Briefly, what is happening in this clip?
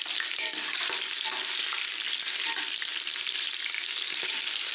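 Chunks of carrot, celery, onion and leek sizzling in hot oil in a stainless steel pot as they start to brown, turned with metal tongs that click against the pot now and then.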